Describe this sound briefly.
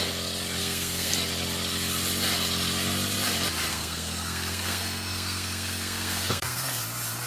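Small motorcycle engine running at a steady speed, its pitch shifting in sudden steps a few times.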